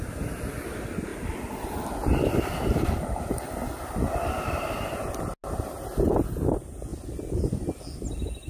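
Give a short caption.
Outdoor traffic noise: an SUV driving by on the road, with wind buffeting the phone's microphone.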